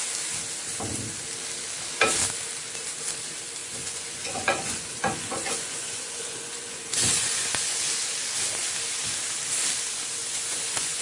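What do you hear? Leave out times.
Eggplant slices sizzling on a hot, ridged grill pan, with scattered clicks and scrapes of a metal fork turning them against the pan.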